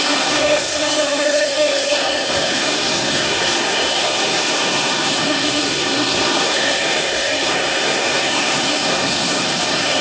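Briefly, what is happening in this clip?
Four-spindle CNC wood carving router running and cutting into a board: a steady high spindle whine with several held tones over cutting noise.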